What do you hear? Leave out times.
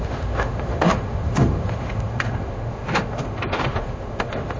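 Pickup truck's driver door being opened.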